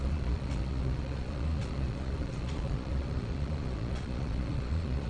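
Steady low rumble and rush of air inside a parked airliner's cabin, the sound of its ventilation running, with a few light clicks.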